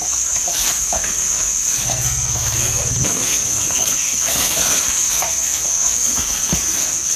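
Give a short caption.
Outdoor ambience: a steady high-pitched drone with scattered soft scuffs and rustles as elephants move around among bunches of green bananas.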